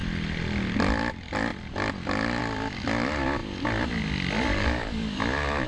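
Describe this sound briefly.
Small 50cc race ATV engine revving up and down repeatedly as it is ridden hard over a rough dirt track, with frequent rattles and knocks from the bumps.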